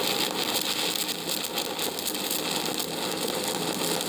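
Stick-welding arc of an aluminum stick electrode run on DC electrode-positive at about 100 amps on aluminum plate: a steady, dense crackle and sizzle as the rod burns.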